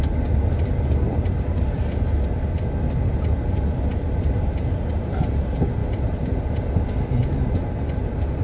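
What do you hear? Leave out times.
Car driving along, heard from inside the cabin: a steady low rumble of engine and tyre noise.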